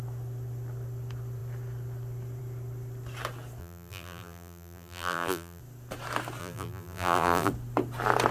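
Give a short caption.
Fresh powder snow crunching under feet and in a bare hand.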